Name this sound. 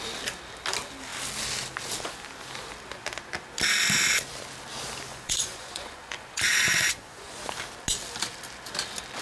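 electric screwdriver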